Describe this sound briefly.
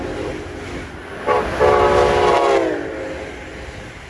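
Amtrak electric trains sounding their multi-note horns as they pass at speed.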